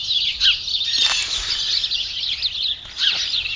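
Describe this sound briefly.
A faint, dense chorus of many small songbirds chirping and calling at once.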